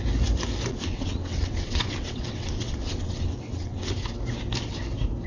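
Gloved hands handling and fitting parts in a generator's engine compartment: scattered small clicks and rubbing, over a low steady hum.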